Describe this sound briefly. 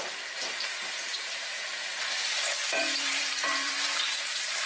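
Food sizzling and crackling as it fries in a pan.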